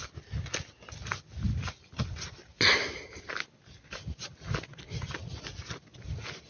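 Footsteps on a dirt forest path, soft thuds about twice a second with light crunching and crackling underfoot, and one louder, sharper crackle a little past halfway.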